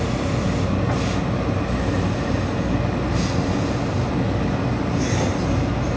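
Hose-fed steam iron pressing wool suit trousers: three short hisses of steam about two seconds apart, over a steady loud rushing hum.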